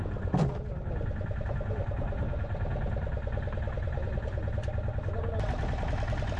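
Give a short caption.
Fishing boat's engine running steadily.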